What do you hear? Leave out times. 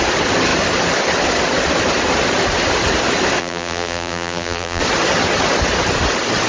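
Heavy rain pouring steadily on forest trees, with strong wind, as a continuous rushing hiss.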